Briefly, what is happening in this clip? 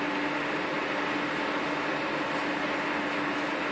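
Steady hum and air noise of a tape casting machine's running equipment.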